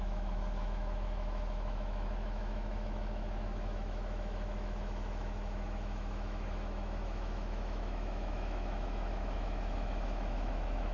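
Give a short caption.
Large diesel engine idling steadily.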